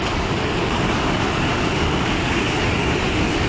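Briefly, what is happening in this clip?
Steady, dense rush of the Gundicha Ghaghi waterfall on the Musala river heard from close by, the water falling heavily in monsoon flood.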